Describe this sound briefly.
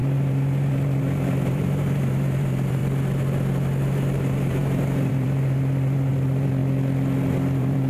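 Aerobatic biplane's piston engine and propeller heard from inside the cockpit, a loud steady drone at constant power through aerobatic manoeuvres.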